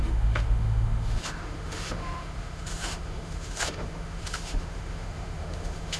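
Knife chopping vegetables on a wooden cutting board: a string of irregular sharp taps. A low background rumble drops away about one and a half seconds in.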